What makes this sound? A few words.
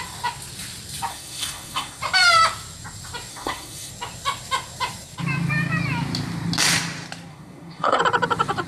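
chicken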